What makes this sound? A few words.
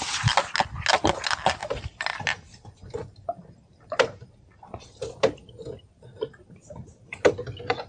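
water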